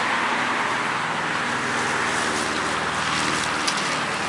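Road traffic passing: a steady rush with a low engine hum, and some wind on the microphone.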